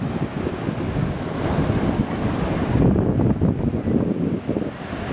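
Surf breaking and washing up a sandy beach, a steady rush of water with a swell about two and a half seconds in, and wind buffeting the microphone.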